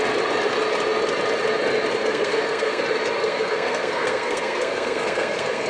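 O scale model train freight cars rolling over the track across a truss bridge: a steady rumbling clatter of wheels on rail that grows slowly fainter.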